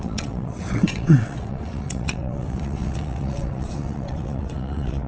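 Pizza cutter wheel rolling along a screen-door frame, pressing the rubber screen spline into its groove, with a few light clicks over a steady background hum. A brief voice sound about a second in is the loudest moment.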